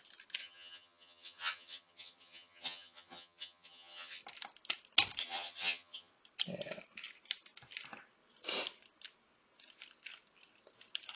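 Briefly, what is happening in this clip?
Plastic parts of a 1/12-scale Sentinel VR-052T Ray action figure clicking and scraping as they are handled and worked into place, in irregular small clicks and rustles.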